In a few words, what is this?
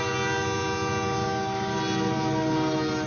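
toy train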